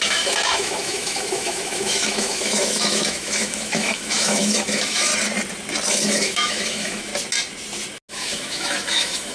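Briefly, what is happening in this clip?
A metal ladle stirring and scraping through a simmering, sizzling curry in a metal pot.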